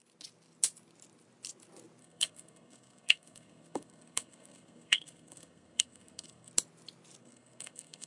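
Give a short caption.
Small plastic bags of clear blue slime being squeezed and handled.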